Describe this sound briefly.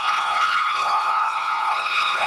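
A man's voice imitating a siren through a handheld microphone, with his hands cupped around it beatbox-style.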